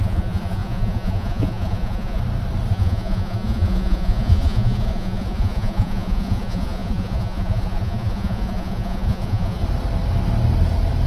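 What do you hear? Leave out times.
A Chevrolet's engine idling, heard from inside the car's cabin as a steady low hum.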